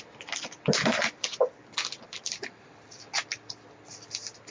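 Light, irregular clicks and taps of hockey trading cards being handled between the fingers. They come thick in the first few seconds, then sparser.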